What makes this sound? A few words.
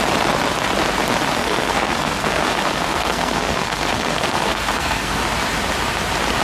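rain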